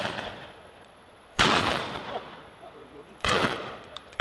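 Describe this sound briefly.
12-bore shotguns firing at driven game birds, each shot a sharp crack with a long echoing tail.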